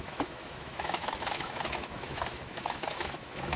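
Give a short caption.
Wire balloon whisk beating thick chocolate buttercream by hand, its wires clicking and scraping against the bowl in quick, irregular strokes.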